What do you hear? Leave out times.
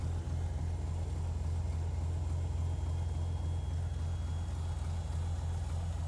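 Cessna 182A Skylane's six-cylinder Continental O-470 piston engine and propeller running steadily just after start-up, with a strong low drone and no change in speed.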